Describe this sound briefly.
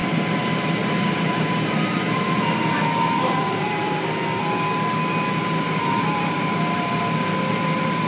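Automatic tunnel car wash running, heard from inside the car: a steady, even rush of water spray and machinery.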